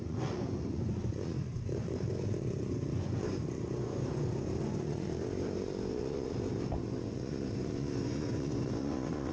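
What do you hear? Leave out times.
IMR 190cc pitbike's single-cylinder engine heard from on board, running with a run of quick throttle blips.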